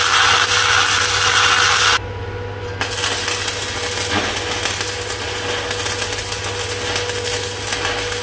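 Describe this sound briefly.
Electric arc welding: steady crackling of the arc as steel angle-iron legs are welded to a steel base plate.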